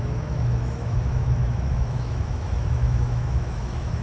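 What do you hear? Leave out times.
Insects trilling steadily in a thin, high, unbroken tone over a louder, uneven low rumble.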